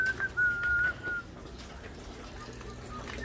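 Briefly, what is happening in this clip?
A person whistling a tune.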